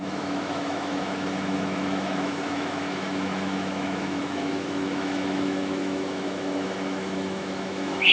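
Steady machinery hum of a few held low tones with light hiss. Near the end comes a short, loud, high-pitched squeak.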